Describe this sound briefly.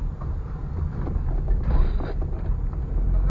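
Car driving slowly over a rough, broken concrete road, heard from inside the cabin: a steady low engine and tyre rumble with occasional knocks from bumps.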